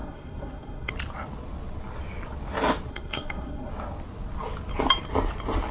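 Wooden chopsticks clicking and scraping against a ceramic bowl as the last of the rice is scraped out: scattered short clinks, with a longer scrape about three seconds in.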